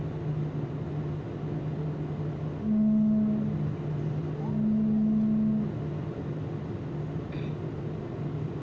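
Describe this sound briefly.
Jet airliner's engines idling, heard inside the cabin as a steady hum with a constant low drone while the aircraft holds on the runway before take-off.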